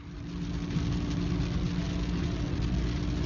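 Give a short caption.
Car running, heard from inside the cabin.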